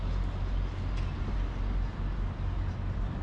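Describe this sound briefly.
Steady low rumble of city street traffic.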